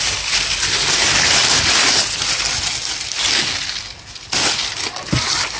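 Cucumber leaves and vines rustling and crinkling as a hand pushes through them, with a sharp click a little past halfway and a soft low thump shortly after.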